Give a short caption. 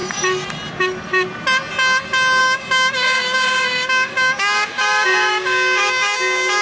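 Many handheld air horns blown by spectators, overlapping at several pitches.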